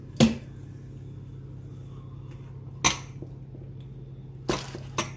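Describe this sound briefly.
Four sharp knocks of a metal spoon and cookware.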